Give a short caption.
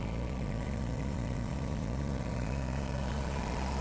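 Kubota BX2380 subcompact tractor's three-cylinder diesel engine idling steadily.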